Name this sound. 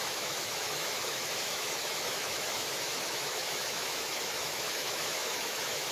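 waterfall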